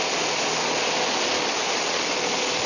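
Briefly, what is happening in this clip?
Steady loud machinery noise at a grain train's unloading pit.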